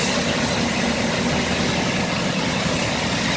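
Rear-mounted Euro 5 Scania diesel engine of a Scania K340 coach idling steadily, a low even rumble.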